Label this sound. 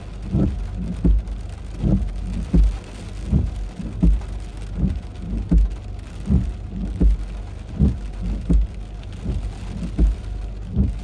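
rain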